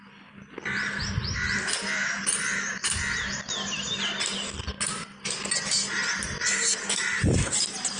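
Crows cawing over and over, harsh calls with quick chirps mixed in. A single dull thump near the end.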